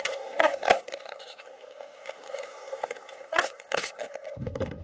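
Cordless impact driver backing bolts out of a plastic cab floor trim piece, its motor whirring in short bursts that rise and fall in pitch, among several sharp clicks and knocks from the tool and the plastic.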